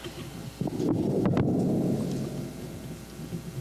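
A loud, muffled low rumble that starts suddenly about a second in, with a few sharp knocks in it, and fades away over the next two seconds.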